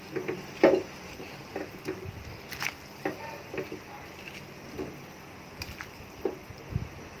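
Cauliflower florets dropped one at a time into a pot of boiling tom yum soup: a string of irregular soft plops and knocks, the loudest about half a second in.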